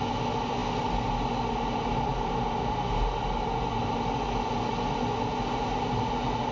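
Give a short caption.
Steady jet noise inside the cockpit of a T-45 Goshawk in flight: its Adour turbofan and rushing air, with a constant high tone running through it.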